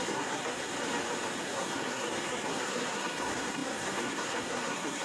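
Clausing Colchester 13-inch metal lathe running steadily, spinning a long, heavy steel shaft; an even mechanical noise with no changes in speed or load.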